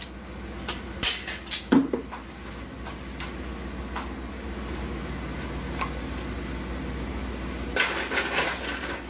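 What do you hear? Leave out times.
Metal automatic-transmission parts clinking and knocking as they are handled and taken apart, in scattered bursts over a steady low hum.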